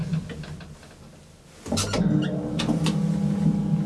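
Old Otis traction elevator running: its steady low hum dies away over about a second and a half, then a sharp click about two seconds in and the hum starts up again, followed by a few lighter clicks.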